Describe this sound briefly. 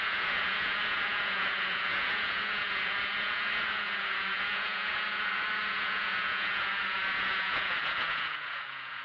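Small quadcopter drone's motors and propellers running steadily, loud as heard from its own onboard camera.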